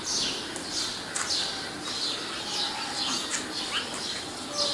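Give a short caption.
Small songbirds chirping.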